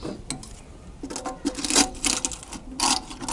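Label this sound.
pine cones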